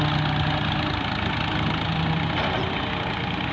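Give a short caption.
Diesel engines of farm tractors and an excavator running steadily at idle, a low even hum.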